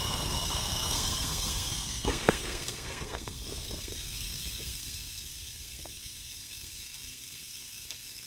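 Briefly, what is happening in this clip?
Multiplex FunCub electric RC plane taxiing over grass.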